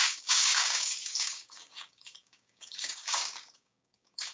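Rustling and crinkling of earring packaging being handled, in several irregular bursts with short gaps between them.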